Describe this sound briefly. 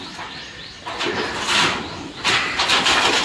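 Irregular clanks, knocks and rattles of corrugated metal roofing sheets being pried and pulled off an old roof frame, with a bird calling in the background.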